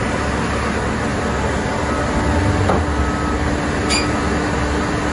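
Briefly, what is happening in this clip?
Caterpillar 963C track loader's diesel engine running steadily at low revs, with sharp metal clanks as the machine shifts on the steel trailer deck.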